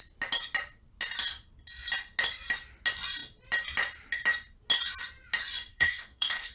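A metal utensil scraping diced cucumber off a plate into a pot: a quick series of sharp scrapes and clinks, two or three a second, with a faint ringing note from the plate.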